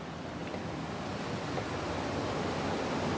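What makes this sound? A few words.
flowing water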